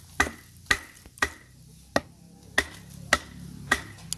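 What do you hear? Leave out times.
Steady chopping strikes of a blade into bamboo.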